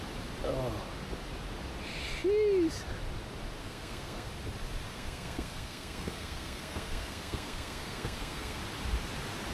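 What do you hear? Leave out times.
A steady rush of running water: a constant, even noise with a few faint low thumps.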